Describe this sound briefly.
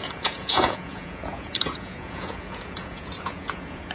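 Close-miked eating of spicy stir-fried Jiangxi rice noodles: wet chewing and small mouth clicks throughout, with a few louder bursts as mouthfuls of noodles are drawn in.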